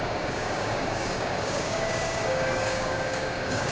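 Subway train running through a tunnel, heard from inside the car: a loud, steady rumble and rush of wheels on rails. Faint thin whines, typical of wheel squeal, rise over it around the middle.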